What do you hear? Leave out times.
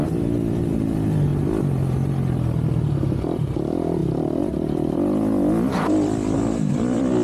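MX2 motocross bike engine, heard onboard, revving up and down again and again as the rider works the throttle and shifts gears around the track, with a few short knocks from the bike and rough ground.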